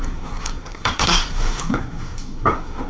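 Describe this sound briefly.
Cardboard box and packaging being opened and handled.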